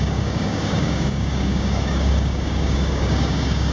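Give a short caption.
Steady rumble of a boat under way: engine noise, wind buffeting the microphone and water rushing past the hull.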